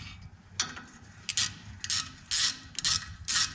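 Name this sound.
ratchet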